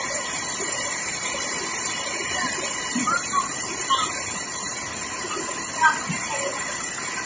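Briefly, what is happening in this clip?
Steady rush of a tall waterfall pouring onto rocks, with faint voices now and then in the background.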